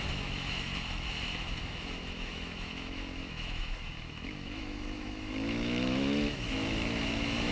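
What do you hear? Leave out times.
Dirt-bike engine running under way, picked up by a helmet-mounted camera.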